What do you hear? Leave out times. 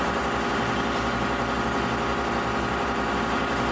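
Shrimp boat's engine running steadily, a constant deep drone with a steady hum over it.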